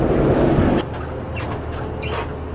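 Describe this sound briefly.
Ride noise inside a moving bus: engine and road rumble with rattling clicks and a steady hum.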